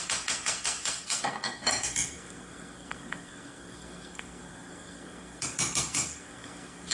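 Metal spoon clinking against the sides of a stainless steel pot as soybean paste (doenjang) is stirred into broth. A quick, even run of clinks comes first, then a pause, then two shorter bursts, the last the loudest.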